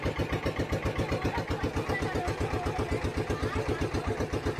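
Engine of a wooden river passenger boat running steadily under way, a rapid, even chugging.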